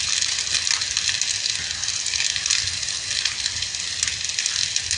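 Sausages frying in a pan: a faint, steady sizzle with scattered pops and spits, cutting off abruptly at the end.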